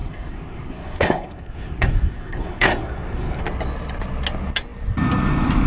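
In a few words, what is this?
tractor engine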